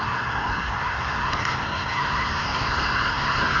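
Steady hiss of street traffic noise, even and without distinct events, with a man's voice starting at the very end.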